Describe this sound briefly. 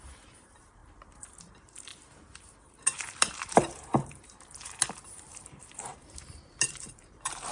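Metal spoon and fork clinking and scraping against a ceramic mixing bowl while a tuna, sweetcorn and mayonnaise filling is spooned in and stirred, in scattered sharp clinks.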